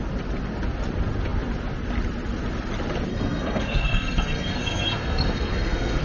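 Steady low rumble of city background noise, with a brief high whine a little past the middle.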